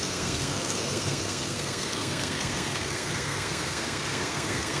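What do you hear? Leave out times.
Heavy rain pouring down on a street, a steady hiss of rain striking pavement and cars.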